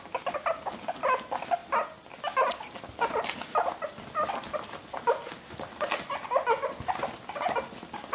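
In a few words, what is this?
puppy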